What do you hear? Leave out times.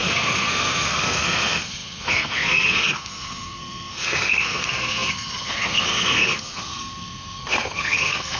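Electric motor of an RC scale crawler truck whining in repeated throttle bursts, its pitch rising and falling as the driver blips the throttle and the tyres spin in deep mud. About eight bursts.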